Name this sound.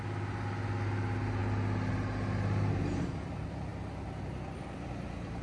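truck engine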